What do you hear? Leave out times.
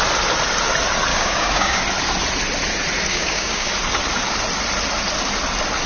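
Small mountain stream running over mossy rocks and a little waterfall.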